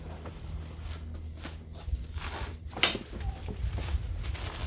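Plastic packaging bags rustling and crinkling as parts are pulled out of a cardboard box, with one sharp snap about three seconds in.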